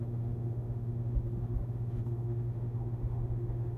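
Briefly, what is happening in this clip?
Steady engine and road drone inside the cabin of a 2016 Nissan Versa cruising at highway speed, with a low hum.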